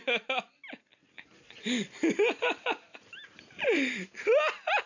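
Siberian huskies vocalizing while play-wrestling: a string of short calls that rise and fall in pitch, in three bursts with a pause of about a second after the first.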